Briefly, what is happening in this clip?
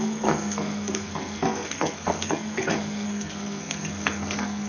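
Wooden spatula stirring in a metal kadai, knocking and scraping against the pan in irregular clicks. A steady low hum runs underneath.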